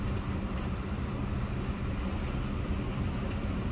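Car engine and tyre noise heard from inside the cabin as the car moves slowly forward through a toll booth lane: a steady low hum.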